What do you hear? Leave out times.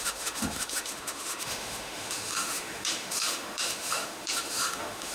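A milk chocolate bar being scraped back and forth across the blade of a plastic handheld chip slicer, shaving off curls of chocolate.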